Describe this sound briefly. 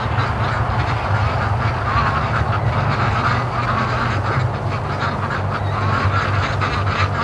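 A large flock of white Pekin ducks quacking all together in a dense, unbroken chatter.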